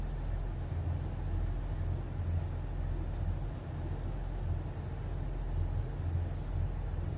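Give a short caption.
Tugboat's diesel engines running steadily while towing a coal barge, a low drone heard in the wheelhouse.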